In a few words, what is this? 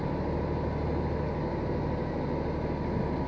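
motor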